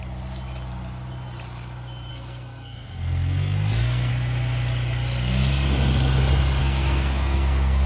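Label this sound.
tractor engine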